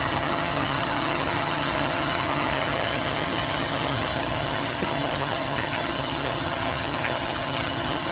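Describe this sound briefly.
Air-driven aquarium sponge filter bubbling steadily over a constant hum.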